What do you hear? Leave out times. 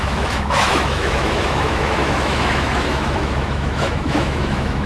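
Small harbour waves lapping against a concrete quay wall.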